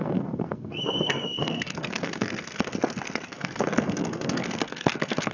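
A steady high start tone sounds for about a second, then several paintball markers fire in rapid, continuous overlapping volleys.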